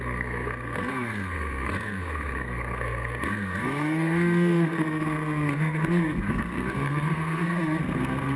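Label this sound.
motorcycle engine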